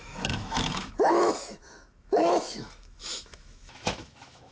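Two short grunts from a man, about one second and two and a half seconds in, with scattered handling noise between them and a single sharp knock near the end.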